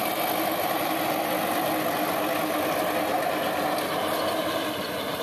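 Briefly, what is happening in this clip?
Sonalika DI 750 III tractor's diesel engine running steadily under load as it pulls a rotavator through dry soil.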